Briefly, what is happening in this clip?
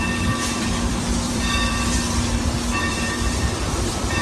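Santa Fe 3751 steam locomotive's bell ringing in steady, evenly spaced strokes, over the low rumble of the engine moving slowly along the platform.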